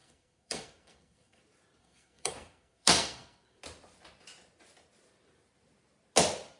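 Lumps of bread dough slapped and thumped down onto a stone benchtop as they are kneaded and shaped by hand: five separate dull thuds, the loudest about three seconds in and near the end.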